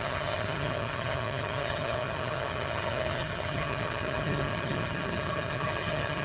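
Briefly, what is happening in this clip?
Tractor engine running steadily while it pulls a mulch-film maize planter, with a steady whine from the machinery over the engine.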